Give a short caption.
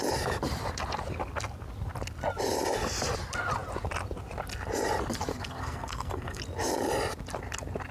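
Ramen noodles being slurped.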